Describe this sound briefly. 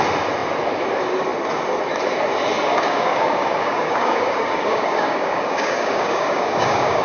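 Steady ambience of a large indoor sports hall: a continuous wash of distant crowd chatter and room noise.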